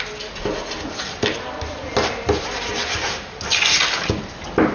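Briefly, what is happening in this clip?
Glue stick rubbed across paper while paper cutouts are handled and pressed flat by hand: irregular rubbing strokes.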